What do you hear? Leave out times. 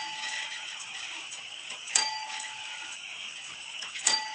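Meccano clock striking mechanism sounding the hour on its bell as it strikes six o'clock.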